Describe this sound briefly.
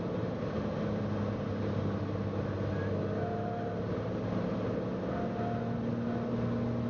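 Cessna 185 floatplane's six-cylinder piston engine and propeller droning steadily, heard inside the cabin on approach to a river landing, with a few slight shifts in pitch.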